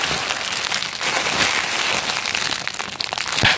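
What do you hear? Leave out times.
Plastic bubble wrap crinkled and squeezed right at the microphone.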